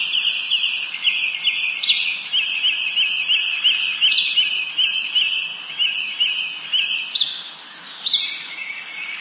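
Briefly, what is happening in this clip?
Small garden songbirds calling.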